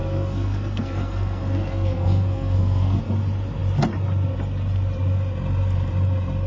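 JCB backhoe loader's diesel engine running steadily as it digs and loads soil, with a strong low hum. A single sharp knock about three and a half seconds in.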